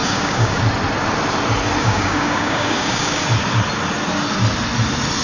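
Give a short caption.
Model jet turbines of a radio-controlled MD-11 running at low taxi power as the model rolls along the runway after landing: a steady rushing sound with a thin, high, steady whine.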